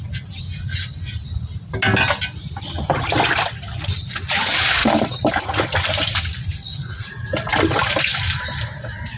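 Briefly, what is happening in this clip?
Water splashing and sloshing in a tub as things are washed by hand, in several bouts with short pauses between.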